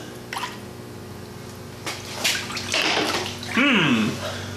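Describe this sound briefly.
A plastic tub holding drained engine coolant being handled and shifted on the floor: scattered knocks, scrapes and sloshing liquid.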